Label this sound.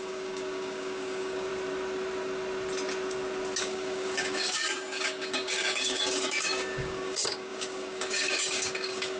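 metal parts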